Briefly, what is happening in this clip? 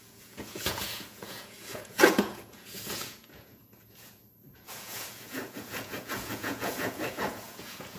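Kitchen knife cutting and scraping through the packing tape and cardboard of a shipping box, irregular scratches, rubs and taps with sharper knocks here and there.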